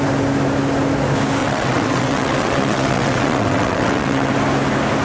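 Milking-parlour machinery running: a steady low mechanical hum over a constant hiss.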